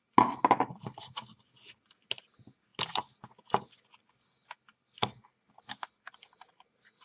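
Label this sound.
screwdriver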